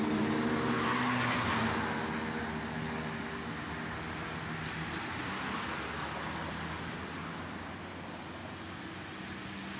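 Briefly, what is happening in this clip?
City tram running, heard from inside the car: electric traction motors whine at a slowly changing pitch over the steady rumble of wheels on rails.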